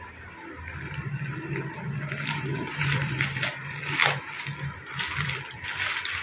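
Plastic wrapping crinkling and rustling as a parcel is pulled open by hand, with scissors cutting into it partway and a few sharp crackles, the sharpest about four seconds in. A low hum comes and goes underneath.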